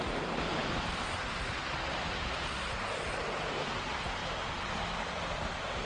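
Steady rushing of a stream's flowing water, an even noise that holds without a break.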